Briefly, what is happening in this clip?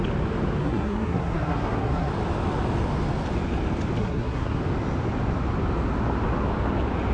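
Busy city road traffic heard while riding alongside it: a steady rush of vehicles and tyres with heavy wind noise on the microphone.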